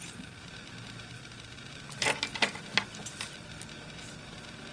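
Small metal fly-tying tools handled at the vise: a short cluster of light clicks and clinks about two seconds in, over a faint steady hum.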